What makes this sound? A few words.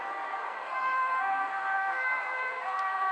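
ambulance siren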